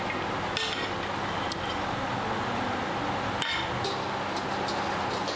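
A metal spatula scraping and clinking against a stainless steel wok and a ceramic bowl as stir-fried papaya leaves are scooped out, with about five sharp clinks. A steady hiss runs underneath.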